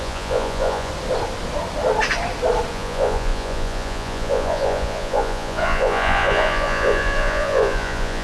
Опеченский Посад, Боровичский район, Новгородская область, Россия - Opechensky Posad July 29 2013 daytime
Summertime recording in a small Russian town called Opechensky Posad with distant dogs and cocks.
Russia